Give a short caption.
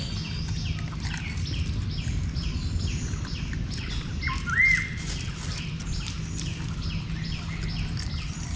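Outdoor ambience of many small birds chirping and twittering, over a steady low rumble.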